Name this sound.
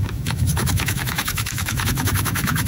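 scratching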